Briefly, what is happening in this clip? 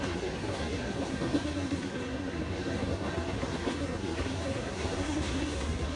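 Freight cars of a BNSF train rolling past a grade crossing: steady wheel and rail rumble with clickety-clack over the rail joints. The crossing's warning bell rings throughout as thin steady tones.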